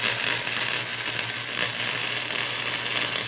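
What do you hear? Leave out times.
Arc welding on a cracked steel exhaust manifold: the welding arc crackles steadily in three runs.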